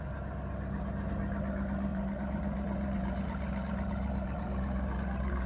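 Motorboat engines running nearby: a steady, low engine drone, briefly cut off for a split second just after the start.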